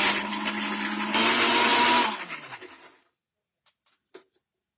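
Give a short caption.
Electric mixer grinder running at full speed, grinding boiled raw banana peels with garlic, chillies and a little water into a wet chutney paste.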